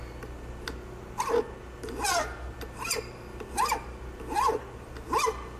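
Steel driveshaft yoke being hand-filed: about seven even back-and-forth strokes, roughly one every 0.8 s, each with a short squeal as the file bites the metal.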